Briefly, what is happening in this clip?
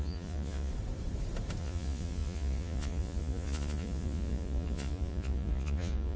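Ride noise inside an Amtrak California Zephyr Superliner passenger car under way: a steady low rumble of the wheels on the track, with scattered sharp clicks and rattles.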